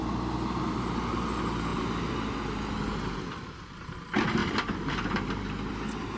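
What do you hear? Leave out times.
JCB backhoe loader's diesel engine working under load as the front loader bucket pushes soil, running up and dropping back several times.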